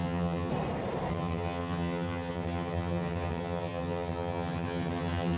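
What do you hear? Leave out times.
A railway train running on the rails: a loud, steady, noisy rumble.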